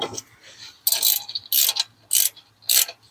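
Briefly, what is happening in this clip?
Hand ratchet clicking in a dozen or so short, uneven strokes, driving in the 6 mm Allen retaining bolt that holds a new brake rotor to the hub.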